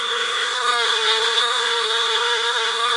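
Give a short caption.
Woodmizer LT10 portable bandsaw mill running with a steady whine.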